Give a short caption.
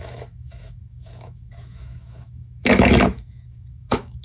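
Handling noise of hair being combed and smoothed: faint scratchy strokes of a comb through a section of hair.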